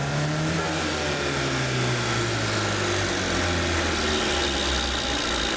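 Lada's four-cylinder petrol engine, gearbox removed and four stacked flywheels (about 28 kg) bolted to the crank, reaching its top revs about half a second in and then slowly winding down. The heavy flywheel mass makes the revs fall very sluggishly.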